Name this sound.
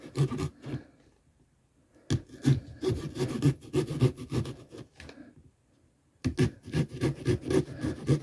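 pumpkin carving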